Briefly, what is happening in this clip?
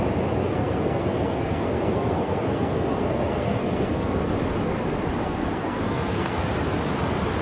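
Mountain creek water rushing, a steady loud wash of noise.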